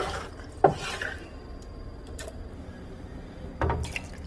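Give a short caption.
Wooden spatula scraping and knocking against a metal sheet pan and a plastic blender cup as roasted cherry tomatoes are scooped in, with soft wet plops and drips.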